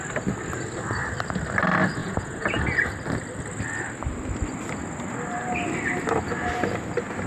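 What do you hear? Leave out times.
Steady high-pitched insect drone.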